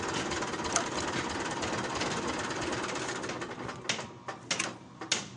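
Tractor engine idling with a fast, even clatter, fading out about three seconds in; a few separate clicks and knocks follow.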